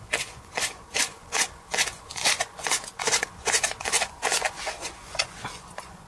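Knife slicing green pepper on a board: a run of short, crisp taps, about three a second.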